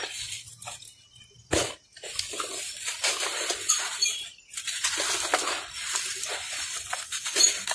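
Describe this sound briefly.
Hands squeezing and mixing wet, gritty red dirt in water in a plastic basin: wet squelching and sloshing with gravelly grit grinding, in irregular bursts.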